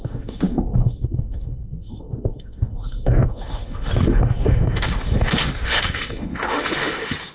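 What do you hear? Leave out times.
Wind buffeting the microphone on a small boat.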